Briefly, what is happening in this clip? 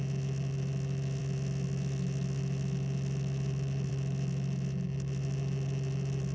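Small aircraft's engine and propeller droning steadily in cruise, heard from inside the cockpit.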